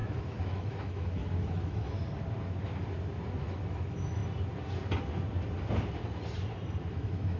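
Kintetsu Nishi-Shigi Cable funicular car running downhill on its track, a steady low rumble heard from inside the car, with a couple of sharp clicks about five and six seconds in.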